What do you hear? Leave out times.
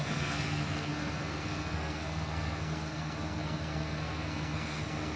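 A vehicle's engine running steadily while driving, heard from inside the cab over road noise.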